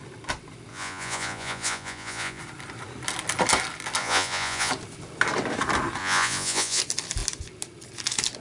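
Shiny hockey card pack wrappers crinkling as the packs are lifted out of a tin and handled, in uneven bursts with small clicks and knocks.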